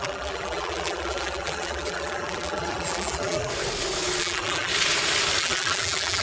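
Small van driving up along a wet road, its engine and the hiss of its tyres on the wet surface growing steadily louder as it approaches.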